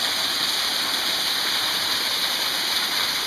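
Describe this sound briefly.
Water falling from a partly frozen spring waterfall, a steady even splashing hiss.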